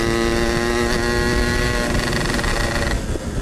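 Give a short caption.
Yamaha F1ZR's 110 cc single-cylinder two-stroke engine under hard acceleration.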